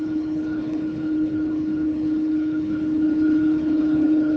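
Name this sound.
jet engine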